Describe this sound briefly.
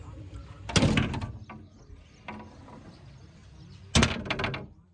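Sharp metal clunks and rattles from a JCB backhoe loader's bodywork, four loud ones among smaller clicks, as the engine hood and cab are handled.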